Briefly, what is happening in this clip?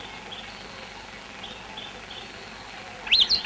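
Birds singing.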